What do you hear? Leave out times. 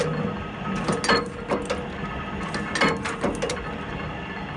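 Switch-board cutting press punching slots in a white board plate.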